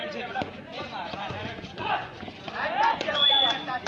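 Players' and spectators' voices calling out during a kabaddi raid, quieter than the commentary, with a brief high steady tone near the end.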